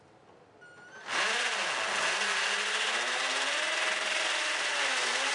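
Cordless drill boring into a masonry wall, starting about a second in and then running steadily, its motor pitch wavering slightly under load.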